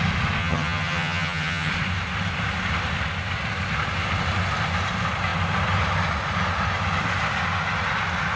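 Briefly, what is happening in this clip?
Claas Lexion 760 TT combine harvester cutting and threshing maize with a nine-row Geringhoff corn header: loud, steady drone of the engine and threshing machinery working under load.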